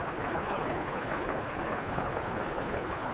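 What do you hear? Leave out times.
Paramotor engine and propeller running steadily in flight, a loud, unbroken drone mixed with wind rush on the microphone.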